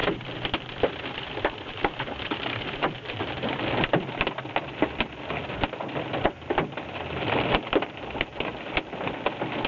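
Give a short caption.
Hailstones pelting a car's roof and windshield, heard from inside the cabin: a dense, irregular clatter of sharp taps over a steady low hum from the moving car.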